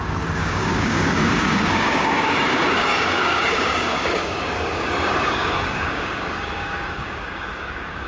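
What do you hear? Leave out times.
A freight train hauled by a diesel locomotive passes over a level crossing, the locomotive and tank wagons rumbling by on the rails.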